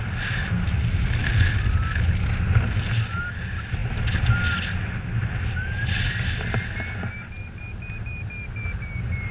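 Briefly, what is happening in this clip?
Paragliding variometer beeping: short chirps that glide upward in pitch.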